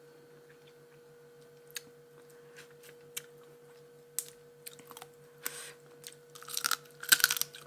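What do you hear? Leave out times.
Close-miked eating.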